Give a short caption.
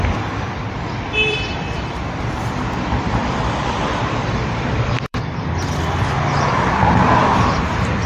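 Steady outdoor background rumble like road traffic.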